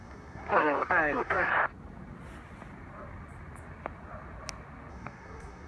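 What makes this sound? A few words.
shortwave radio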